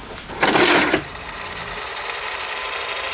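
A short breathy laugh about half a second in, then quiet room tone.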